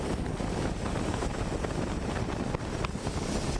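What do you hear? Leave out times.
Go-kart engine running under race load with heavy wind buffeting on the onboard microphone.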